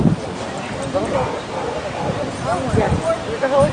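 A small dog giving short high yips mixed with people's voices, with a low thump at the start.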